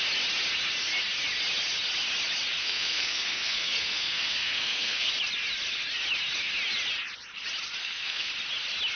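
Dense chorus of a large flock of birds, many chirping and calling at once in a continuous high-pitched din, with a brief drop about seven seconds in.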